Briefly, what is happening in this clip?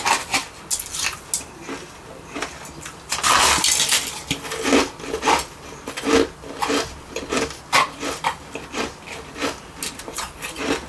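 Close-miked crunching of refrozen shaved ice being bitten and chewed, a dense run of sharp crackles.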